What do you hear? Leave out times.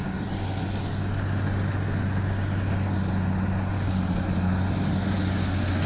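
Kubota DC70 combine harvester's diesel engine running steadily under load while cutting and threshing rice, a deep hum that swells and eases a few times as the machine moves through the field.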